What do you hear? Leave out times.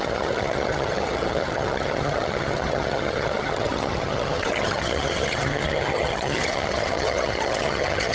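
Creek water running over a shallow rocky riffle, a steady rush of water.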